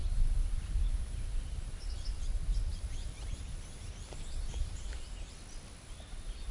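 Wind buffeting the microphone in a fluctuating low rumble, with many birds chirping and whistling in the background, busiest from about one and a half seconds in.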